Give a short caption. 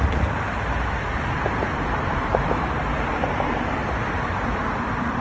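Road traffic on a city street: steady tyre and engine noise from passing cars.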